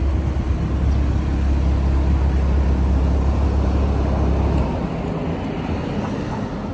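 Road traffic noise with a deep, steady rumble that eases off about four and a half seconds in.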